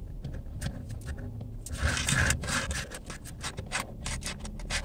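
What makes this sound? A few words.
paper yarn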